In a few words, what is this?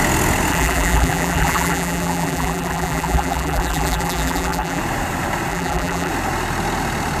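tractor engine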